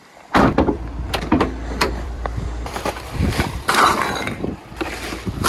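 Full plastic rubbish bags being handled and dropped onto a kerbside pile: a series of separate thuds with crinkling plastic.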